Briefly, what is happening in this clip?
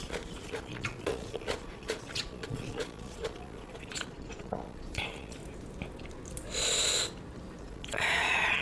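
A person eating close to the microphone: steady chewing with many sharp, irregular crunches of crisp food.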